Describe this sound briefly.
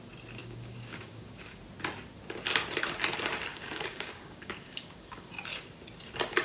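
A person chewing crunchy kettle corn popcorn, in several bursts of crackly crunching separated by short pauses.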